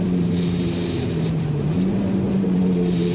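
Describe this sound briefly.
Seat Ibiza FR 20VT's turbocharged 20-valve four-cylinder engine, fitted with a K04-001 hybrid turbo, running hard at high revs from inside the cabin. There are brief dips and rises in pitch at gear changes and lifts, and tyres squeal at times through the corners.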